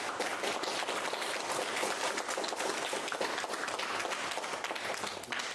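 Applause from a small audience, a steady mass of clapping hands that dies away near the end.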